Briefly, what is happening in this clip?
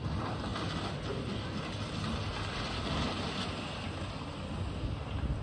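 Demolition machinery at work: a Komatsu long-reach demolition excavator's diesel engine and hydraulics running steadily, mixed with the rumble and rattle of broken concrete and rubble coming down.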